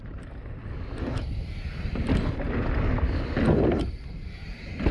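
Mountain bike descending a rocky trail: tyres rolling over dirt and rocks, wind rushing on the microphone, and the bike rattling, with sharp knocks now and then. It gets louder from about a second in.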